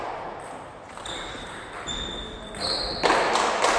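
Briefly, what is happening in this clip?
Table tennis balls clicking off bats and the table in quick succession, echoing in a large sports hall.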